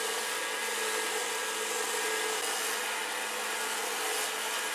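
Small electric power tool running steadily, a constant motor hum under an even hiss.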